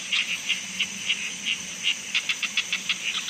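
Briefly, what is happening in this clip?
Night chorus of crickets.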